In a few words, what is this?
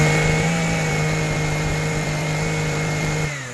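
brush cutter engine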